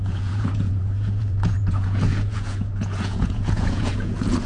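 A cycling bag being handled as its shoulder strap is hooked on: scattered rustles and small clicks from the strap hooks, over a steady low hum.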